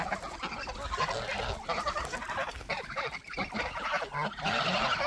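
Flock of domestic geese calling, many short calls overlapping, growing loudest near the end.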